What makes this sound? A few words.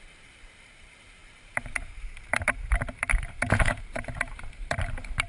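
mountain bike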